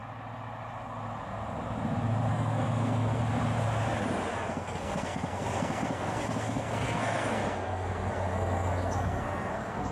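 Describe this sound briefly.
Diesel passenger trains passing.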